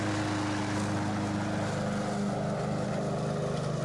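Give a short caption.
Honda HRX217 walk-behind mower's engine running steadily under load while it cuts grass.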